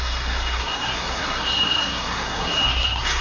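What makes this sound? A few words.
reversing alarm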